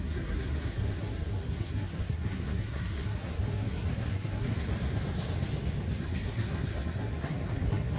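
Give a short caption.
Freight cars of a long train (tank cars, boxcars and autoracks) rolling steadily past: a heavy low rumble of steel wheels on the rails with a continuous clicking.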